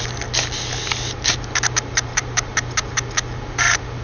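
A quick run of small, evenly spaced clicks, about five a second for some two seconds, then a brief scratchy rustle near the end, over a low steady hum.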